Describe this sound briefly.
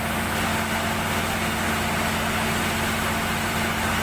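Perkins diesel generator set running steadily, a constant, even engine hum.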